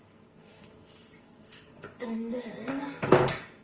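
A woman's voice, briefly and without clear words, then a short, sharp noise about three seconds in that is the loudest sound, and a brief click at the very end.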